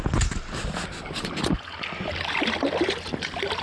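Sea water splashing and sloshing around a swimmer as he hauls himself out onto a rock. A quick run of knocks comes at the start and a single sharp knock about 1.5 seconds in.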